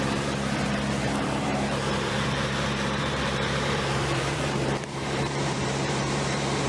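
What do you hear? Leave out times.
Cessna 172's piston engine and propeller droning steadily, heard from inside the cockpit in flight.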